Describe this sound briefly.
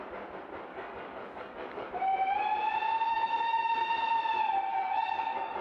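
LMS Stanier Mogul 2968 steam locomotive working a train, its exhaust beating in a steady rhythm.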